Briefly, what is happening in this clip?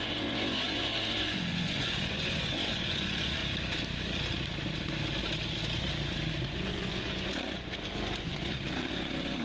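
Dirt bike engine heard from on board while riding an off-road trail, its revs rising and falling continuously as the throttle is worked.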